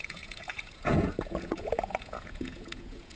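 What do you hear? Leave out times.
Water gurgling and sloshing around a freediver's action camera as it moves underwater and through the surface, with irregular swells and a few sharp knocks.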